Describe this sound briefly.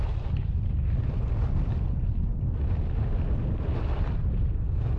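Wind rushing over the microphone of a camera worn while skiing downhill, a heavy steady rumble.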